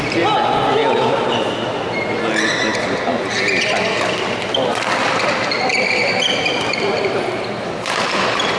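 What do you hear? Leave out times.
Badminton doubles rally in a large sports hall: rackets crack against the shuttlecock at irregular intervals and shoes squeal on the court, with voices in the background.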